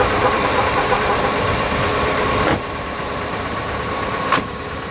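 Pontiac Grand Am car idling with its front door open, then the door slammed shut about halfway through, after which the running sound is quieter; a second sharp knock follows a couple of seconds later.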